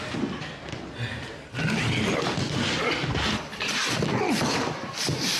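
Two men grappling hand to hand: irregular thuds and scuffling of bodies and feet on the floor, mixed with grunts and strained voices.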